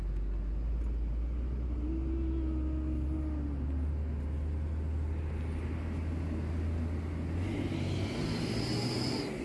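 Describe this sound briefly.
Heavy diesel truck engine running with a steady low rumble.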